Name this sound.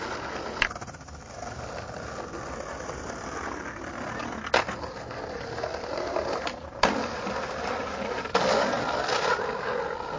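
skateboard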